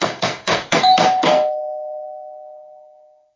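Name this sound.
doorbell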